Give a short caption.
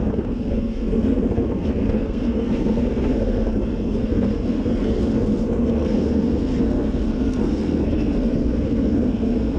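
Wind rushing over the microphone of a camera mounted on a road bike at race speed, a loud, steady rush with no letup.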